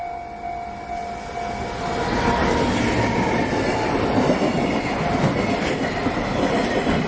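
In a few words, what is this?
freight train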